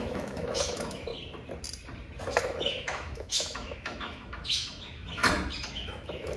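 Light metallic clicks, scrapes and small squeaks as an old front brake hose and its spring retaining clip are worked out of the frame bracket by hand.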